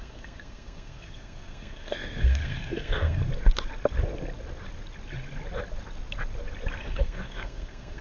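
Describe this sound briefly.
Water sloshing and gurgling around a waterproof camera held at the surface, with several louder splashes as it is moved in and out of the water.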